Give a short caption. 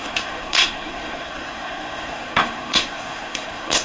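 Trading cards being handled and flipped by hand: a handful of short, sharp card clicks and snaps spaced irregularly.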